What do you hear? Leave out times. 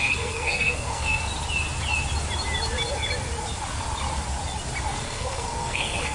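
Wild birds chirping and calling in short repeated phrases, over a steady low rumble.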